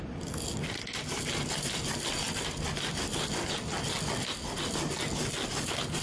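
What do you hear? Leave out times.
Hand-held pepper mill grinding peppercorns.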